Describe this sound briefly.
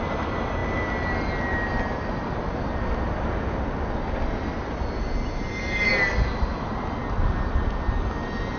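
Small electric RC airplane motor with a high whine that wavers up and down in pitch as the throttle changes, over a steady rush of wind.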